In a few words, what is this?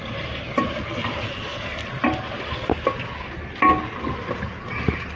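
stirring spoon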